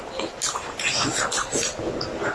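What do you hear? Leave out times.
Close-up eating sounds: crisp raw cucumber slices being bitten and chewed, with noodles chewed as well. Short, wet crunches and mouth clicks come at irregular intervals throughout.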